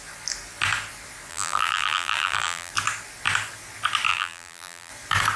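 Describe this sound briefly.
Typing on a computer keyboard.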